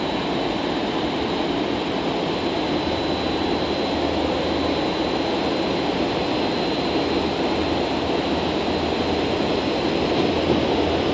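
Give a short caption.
DEC741 electrical inspection diesel railcar coming in at low speed and running past.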